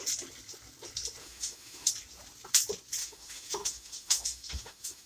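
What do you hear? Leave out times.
Plastic cling wrap crinkling and rustling as food is wrapped in it: irregular sharp crinkles and clicks.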